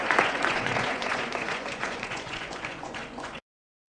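Audience applause, many hands clapping, fading steadily away and then cutting off suddenly to dead silence near the end.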